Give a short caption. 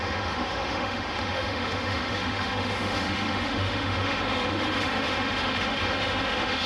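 Nissan Diesel city bus's diesel engine running, a steady low hum as the bus draws up and stands at the stop.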